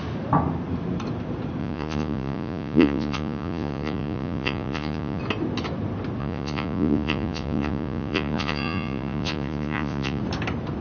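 Irregular sharp clicks and light metallic knocks over a steady background noise, with a short pitched sound a little after the middle.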